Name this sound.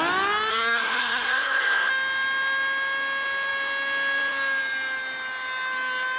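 power tool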